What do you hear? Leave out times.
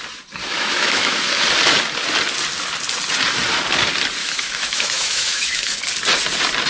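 Small white decorative garden gravel being poured out of plastic bags and spread by hand: a dense rattle and crunch of small stones, with plastic bags crinkling.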